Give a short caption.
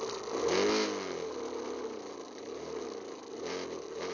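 ATV engine running with a steady beat.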